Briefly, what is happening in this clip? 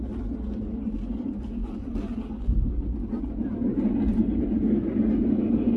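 Cabin noise of a Boeing 737 airliner on its landing rollout, ground spoilers raised: a steady rumble and roar of engines and wheels on the runway, with light rattles.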